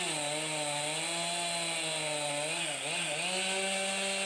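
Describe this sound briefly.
Chainsaw cutting through a pine trunk, the engine pitch sagging and recovering again and again as the chain bites into the wood.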